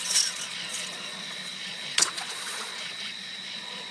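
A fishing rod swishing through a cast about half a second in, then a single sharp click about two seconds in, over faint steady high-pitched tones.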